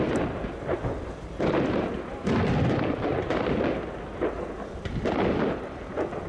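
Aerial fireworks bursting overhead: several deep booms, the strongest about one and a half and two and a half seconds in, with crackling between them.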